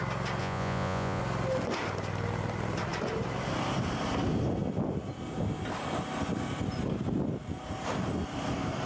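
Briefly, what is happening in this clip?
Engine-driven Powersplit vertical wood splitter and its conveyor running steadily.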